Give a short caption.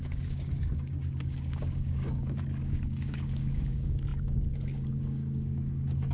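Boat motor running with a steady hum over a low rumble, with scattered light clicks and taps.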